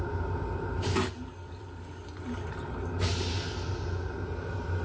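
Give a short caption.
Toilet on a Long Island Rail Road M7 railcar being flushed.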